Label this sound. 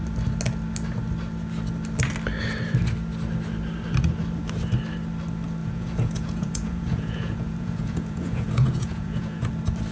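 metal nuts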